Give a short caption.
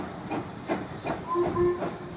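GWR Hall class two-cylinder 4-6-0 steam locomotive 6960 Raveningham Hall pulling away from a standing start.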